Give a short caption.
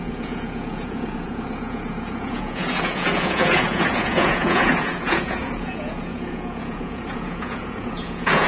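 JCB 3CX backhoe loader's diesel engine running steadily while its rear bucket rips into mud walls.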